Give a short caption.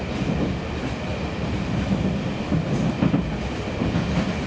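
Inside a Taiwan Railways Fu-Hsing class passenger car under way: a steady rumble of wheels on the rails, broken by irregular clickety-clack knocks over a faint steady high-pitched hum.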